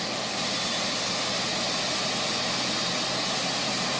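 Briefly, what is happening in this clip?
Honeywell TPE331 turboprop engine spooling up during start: a loud steady rush of turbine and propeller noise with a high whine that climbs steadily in pitch throughout.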